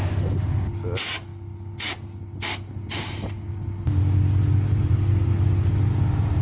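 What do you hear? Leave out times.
Air suspension on a lowered 2007 Chevy Silverado being dumped: a series of short hisses as air is let out of the air bags to slam the truck to the ground.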